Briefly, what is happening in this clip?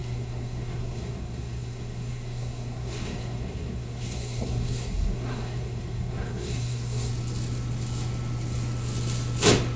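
A steady low hum with faint scraping and a few short clicks.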